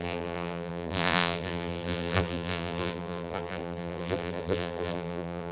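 Cardboard lens box and its packing being handled: a crinkling rustle of packing about a second in, with scattered light knocks and clicks.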